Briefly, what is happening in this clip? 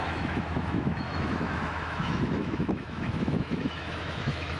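Freight train cars rolling slowly past, their wheels rumbling and clattering over the rails.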